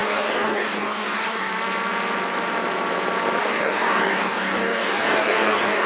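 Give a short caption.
Quadcopter drone's motors and propellers buzzing steadily in flight, with a whine whose pitch drifts up and down as the motors change speed.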